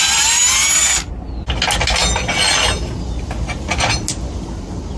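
Cordless impact wrench spinning on a leaf-spring U-bolt nut with a rising whine that cuts off about a second in. After that come scattered metal clinks and clanks as the U-bolts and axle parts are handled.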